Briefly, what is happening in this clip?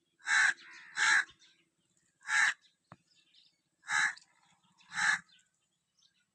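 A crow cawing over and over: about nine short caws at uneven intervals.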